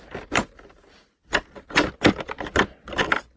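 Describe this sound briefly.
Irregular plastic clicks, knocks and taps from hands working the trim pieces of a Porsche Panamera rear door panel.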